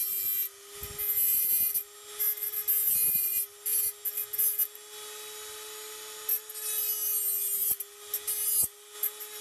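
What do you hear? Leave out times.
Dremel rotary tool with a small cut-off wheel running at a steady whine while it trims around the damaged foot of a cast pewter figure. The wheel bites into the metal in many short bursts of grinding hiss.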